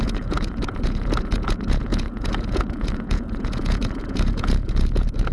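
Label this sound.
bicycle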